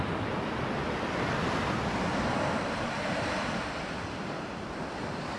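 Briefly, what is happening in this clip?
Small waves breaking and washing up a sandy beach, with wind buffeting the microphone.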